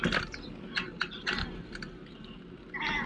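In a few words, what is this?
waterbird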